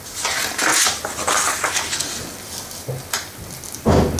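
A paper sheet rustling and sliding as it is turned over by hand on a cutting mat, quietly, with a few light ticks.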